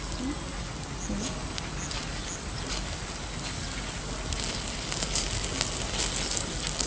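Open wood fire crackling, with scattered sharp snaps that come thick and fast in the second half.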